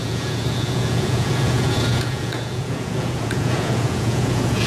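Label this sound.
stirring pot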